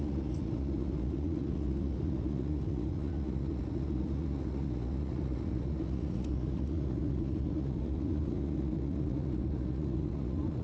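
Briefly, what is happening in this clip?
Steady cabin noise of a Boeing 757-200 descending on final approach with flaps extended: a constant low rumble of engines and airflow, with a few faint clicks.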